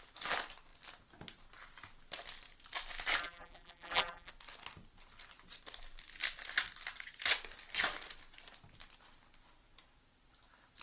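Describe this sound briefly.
Foil packs of 2018 Panini Prizm football cards crinkling and tearing as they are opened by hand, along with the rustle of the cards being handled and squared into stacks.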